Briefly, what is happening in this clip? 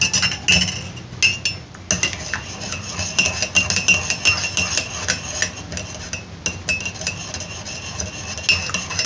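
A metal spoon clinking against a ceramic mug.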